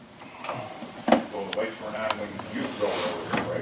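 A few sharp clicks and rustles from hands tugging on a truck's wheel-speed-sensor wiring harness during a continuity tug test. A low, indistinct voice runs under them from about one and a half seconds in.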